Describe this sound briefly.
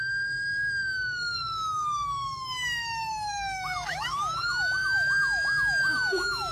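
A recorded police siren played through a phone's small speaker. One long wail rises quickly and falls slowly.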